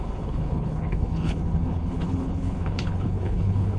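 Car engine idling, heard inside the cabin: a low, steady rumble with a few faint, short clicks over it.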